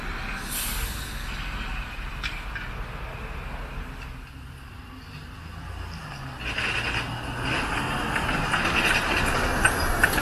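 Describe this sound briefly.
Articulated city bus driving past close by.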